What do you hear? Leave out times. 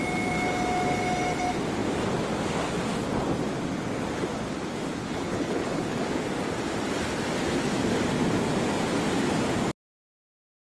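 Sea waves breaking and surging against a stone sea wall and steps, with wind blowing on the microphone.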